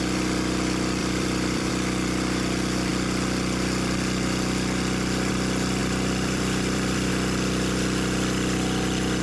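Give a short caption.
Engine of a Timber Harvester bandsaw mill running steadily at an even speed, with a steady hiss above its low hum.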